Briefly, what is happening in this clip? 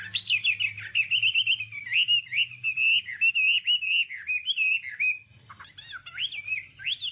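A songbird singing loudly in long runs of fast, varied warbles and whistles.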